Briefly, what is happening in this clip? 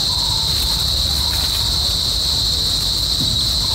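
Steady high-pitched drone of an insect chorus in the forest.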